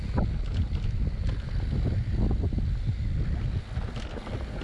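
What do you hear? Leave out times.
Wind buffeting the GoPro microphone on a mountain bike descending a dry dirt trail, with the tyres rolling over the ground and frequent sharp clicks and knocks as the bike hits bumps.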